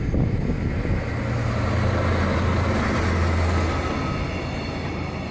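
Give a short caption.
JR DE10 diesel-hydraulic locomotive passing.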